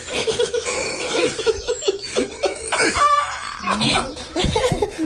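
Several boys laughing.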